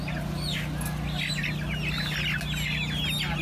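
A cage of young black chickens calling: many short, falling peeps and cheeps overlapping, growing busier after about a second and a half, over a steady low hum.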